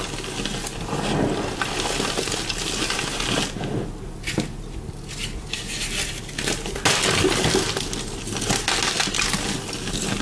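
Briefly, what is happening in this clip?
Dyed and pasted chalk blocks being bitten and chewed close to the microphone, with crisp crunches coming at irregular intervals. The chalk has turned crunchy and dusty from the dyeing and pasting.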